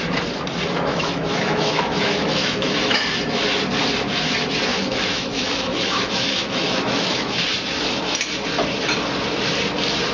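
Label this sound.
wall rubbing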